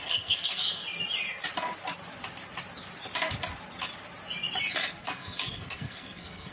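Knitting needles clicking irregularly against each other as stitches of cloth-strip yarn are worked, with birds chirping in the background in a couple of short bursts.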